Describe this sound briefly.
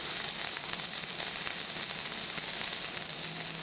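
Stick (MMA) welding arc on a 6013 flux-coated electrode at 90 amps.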